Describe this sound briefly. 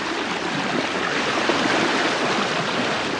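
Bow wave of a sailing ship at about 4 knots, water rushing and splashing beneath the bowsprit.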